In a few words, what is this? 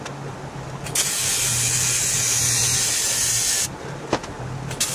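TIG welder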